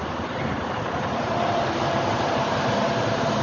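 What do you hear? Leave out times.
Steady highway vehicle noise: a continuous engine and road rumble with a low hum underneath.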